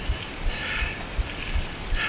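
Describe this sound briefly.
Mountain bike rolling over a rough gravel dirt road, heard from a camera on the handlebars: a steady run of low thumps from the bumpy surface.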